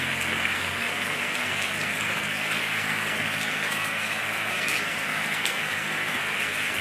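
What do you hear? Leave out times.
Steady rain falling, with the fine ticks of individual drops striking close by.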